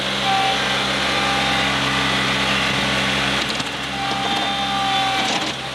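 John Deere 2038R compact tractor's three-cylinder diesel engine running under load while its front loader digs with a tooth-bar bucket and dumps a scoop of dirt. A thin whine comes and goes with the loader's movement, and a couple of sharp knocks sound in the second half.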